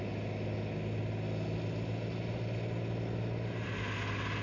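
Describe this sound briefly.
John Deere 8200T track tractor's 8.1-litre inline six-cylinder diesel running steadily under load as it pulls a Lemken plough through mud.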